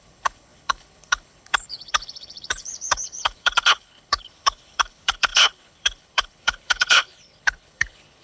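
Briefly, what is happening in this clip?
Caged decoy male red-legged partridge calling.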